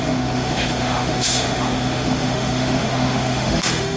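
Portable fire pump engine idling with a steady hum. Two sharp cracks cut across it, about one and a half seconds in and again near the end, the second just as the team leaves the start line.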